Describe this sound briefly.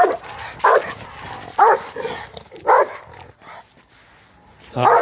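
Dog barking at another dog in quick, repeated bursts as a Rottweiler and an American Staffordshire terrier meet on leash.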